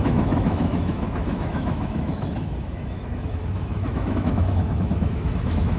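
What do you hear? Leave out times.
Boxcars and autoracks of a long freight train rolling past close by: a steady rumble of steel wheels on rail that swells louder several times as the cars go by.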